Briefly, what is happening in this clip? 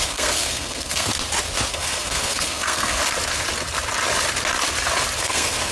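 Dry corn stalks and leaves rustling and crackling as ears of corn are picked by hand, with sharp snaps throughout.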